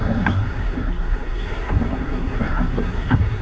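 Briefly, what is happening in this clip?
Wind buffeting the microphone of a camera mounted on a racing sailboat under way, with water rushing along the hull. The rumble is broken by irregular thumps and knocks.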